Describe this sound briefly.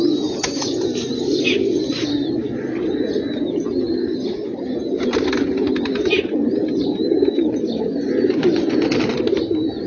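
A flock of domestic fancy pigeons cooing together in a continuous overlapping murmur, with many short high chirps and occasional wing flaps and clicks over it.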